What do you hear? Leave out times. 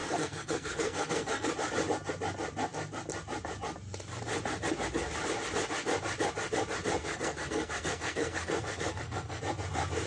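Coconut being grated by hand.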